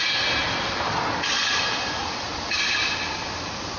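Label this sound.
parking meter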